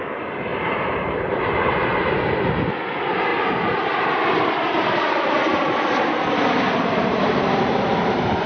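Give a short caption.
Jet engines of a Boeing 737 MAX, its CFM LEAP-1B turbofans, on a low pass toward the listener, growing steadily louder and brighter.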